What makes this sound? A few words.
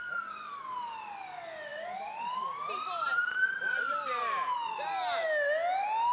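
siren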